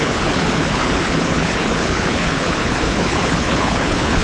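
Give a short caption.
Steady rush of a waterfall cascading over rocks, an even hiss of falling water.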